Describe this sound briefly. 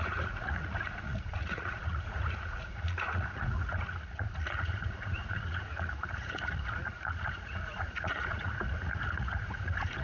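Paddling on a river: irregular paddle strokes and small splashes, with water lapping at the nose of a paddleboard, over a low steady rumble.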